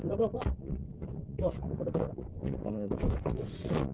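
Two sharp knocks on a small wooden boat, about two seconds and three seconds in, the loudest sounds here, over indistinct talking.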